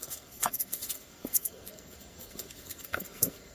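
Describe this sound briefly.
An onion being peeled and cut by hand: irregular small crisp clicks and crackles of dry skin and knife.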